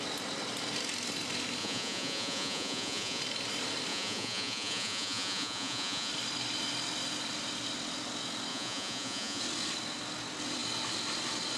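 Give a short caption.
Excavator at a night demolition site, its engine running in a loud, steady drone with a constant hum and no let-up.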